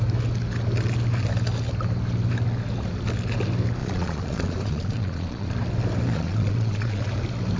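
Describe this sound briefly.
A steady low hum, like a motor running, over choppy water lapping against a concrete seawall.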